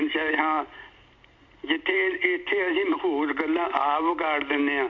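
Speech only: a man talking over a remote call line, the voice thin and cut off above the upper middle range, with a pause of about a second near the start.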